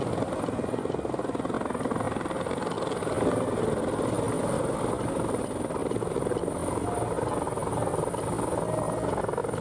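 Military utility helicopter hovering low, with a steady, fast rotor chop and a thin high turbine whine running evenly over it.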